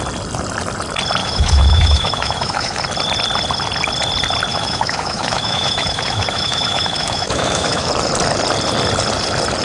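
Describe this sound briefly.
Frog pieces in chili sauce simmering in a frying pan, bubbling and sizzling steadily.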